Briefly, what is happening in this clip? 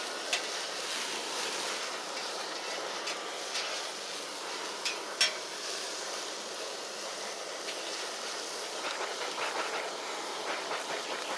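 Steady hiss of food sizzling on a flat steel griddle under a blowtorch flame, with sharp metallic clanks of a spatula and tongs striking the griddle now and then.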